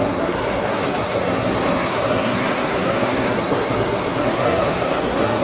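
Corded electric hair clippers buzzing steadily as they are run through short hair, with a brighter rasp that comes and goes twice as the blades pass through the hair.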